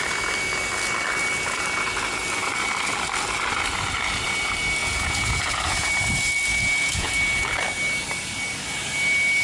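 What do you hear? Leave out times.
Numatic Henry-type tub vacuum cleaner running steadily with a high motor whine, its floor nozzle pushed over a gravelly dirt path, with occasional sharp clicks of grit rattling into the hose.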